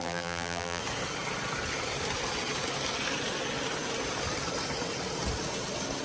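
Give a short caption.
Steady rushing and splashing of churning water in an aerated tilapia tank, with water pouring in from an inlet pipe.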